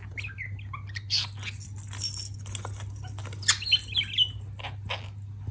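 Budgerigar chirping and chattering in short warbling calls, mixed with several sharp clicks, the loudest about three and a half seconds in.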